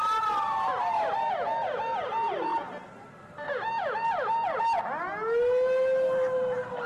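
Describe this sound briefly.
Several vehicle sirens sounding at once in the passing parade, overlapping fast yelping sweeps with slower rising and falling wails.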